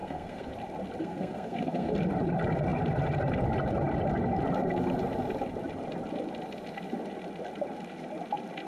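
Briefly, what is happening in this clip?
Muffled underwater ambience.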